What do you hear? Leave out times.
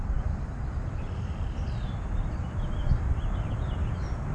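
Wind buffeting the microphone in a steady low rumble.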